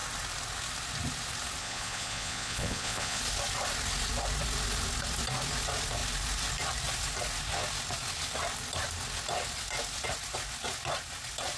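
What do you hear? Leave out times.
Diced chicken breast sizzling in oil in a nonstick frying pan while a plastic spatula stirs and scrapes it, with many quick knocks of the spatula on the pan.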